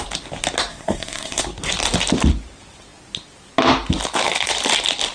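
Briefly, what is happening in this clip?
Clear plastic shrink-wrap crinkling and crackling as it is handled and pulled off a toy's packaging, in irregular crackles.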